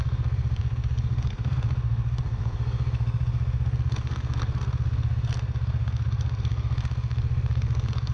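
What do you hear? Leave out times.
Motorcycle engine running steadily on the move, with scattered clicks and crackle of gravel under the tyres.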